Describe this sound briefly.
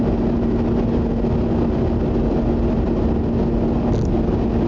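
Mazda RX-8 cabin at motorway cruise: the steady hum of its twin-rotor rotary engine over tyre and road rumble. The engine's held tone creeps slightly higher.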